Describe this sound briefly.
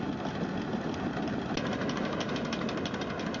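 Amphibious excavator's diesel engine running steadily under working load, with a fast, even clatter.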